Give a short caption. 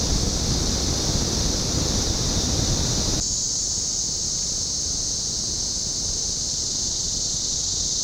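Dense, steady high-pitched insect drone of tropical forest.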